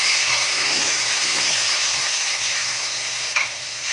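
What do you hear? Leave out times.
Spanish sardines and their oil hitting hot oil and frying garlic in a wok, sizzling loudly and slowly dying down.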